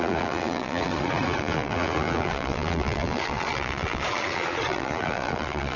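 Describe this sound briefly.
A freight train of empty car-carrier wagons passes close by, hauled by an electric locomotive.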